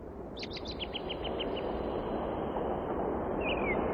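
Birds chirping faintly over a soft outdoor ambience that slowly swells: a quick run of about eight short chirps about a second in, then a single falling call near the end.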